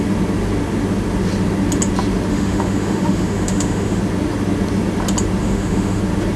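A computer mouse clicking four times, each a faint quick double tick, spaced a second and a half to two seconds apart, over a low steady hum.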